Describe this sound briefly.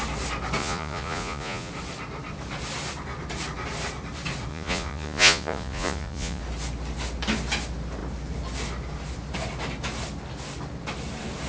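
Golden retriever panting steadily while being groomed, with scattered sharp clicks and knocks of grooming tools against the table.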